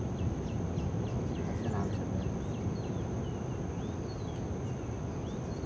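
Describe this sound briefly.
Small birds chirping in the background, short high notes and quick runs of rapid notes scattered throughout, over a steady low rumble.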